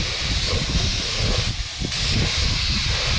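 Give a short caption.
Compressed-air paint spray gun hissing steadily as it sprays paint.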